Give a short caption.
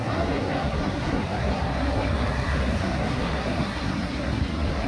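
Steady drone of an EH-101 Merlin, a three-engine helicopter, flying low over the sea. It mixes with the wash of breaking surf and wind on the microphone.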